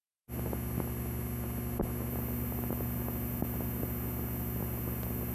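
Steady hum and faint hiss of an old 1950s film soundtrack, starting after a moment of silence, with a few scattered clicks and pops, the loudest about one and a half seconds in.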